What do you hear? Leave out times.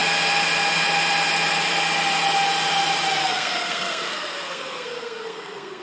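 Dell rack server's cooling fans spinning up at power-on.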